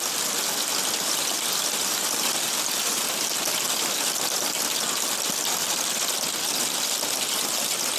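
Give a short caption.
Heavy rain falling steadily as a hiss that slowly grows heavier.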